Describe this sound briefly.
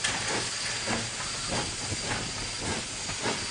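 Steam locomotive moving slowly at close range.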